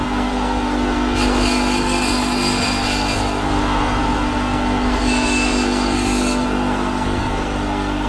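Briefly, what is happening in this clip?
A small power tool, such as a rotary tool, running steadily while a hair clipper's cam follower is reshaped.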